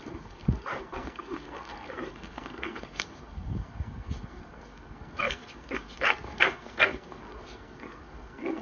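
Shih Tzu puppies play-fighting, giving short high yaps and small barks, with a quick run of four or five loud yaps about five and a half seconds in.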